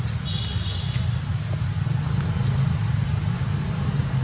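Outdoor ambience: a steady low rumble, with a short high chirp repeating about once a second and a brief high-pitched call about half a second in.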